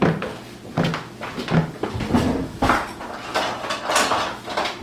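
Kitchen clatter: a series of irregular knocks and rattles from drawers and utensils as someone rummages at the counter for a ladle.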